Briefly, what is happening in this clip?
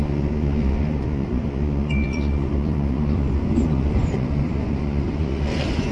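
Steady road and wind noise from a vehicle driving along a paved road, with a low engine hum underneath.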